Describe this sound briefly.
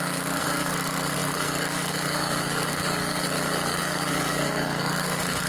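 Tecumseh 3.5 hp single-cylinder four-stroke small engine running steadily on an edger, its slow-speed mixture screw just set.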